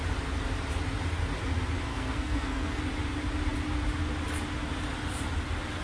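Paint spray booth ventilation running: a steady rush of moving air with a deep rumble and a constant hum.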